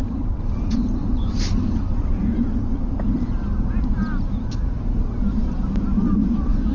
Unnamed Road, Louth, UK - grey seals ... donna nook ...
grey seals ... donna nook ... salt marsh where grey seals come to have their pups between oct-dec ... most calls from females and pups ... SASS ... bird calls from ... magpie ... brambling ... pipit ... pied wagtail ... skylark ... starling ... redshank ... curlew ... robin ... linnet ... crow ... wren ... dunnock ... every sort of background noise ... the public and creatures are separated by a fence ...
3 December 2019, 09:55